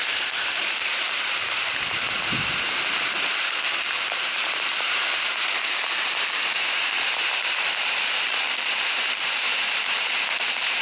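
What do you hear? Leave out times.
Steady rain falling on a car, a dense even hiss of drops with faint individual ticks.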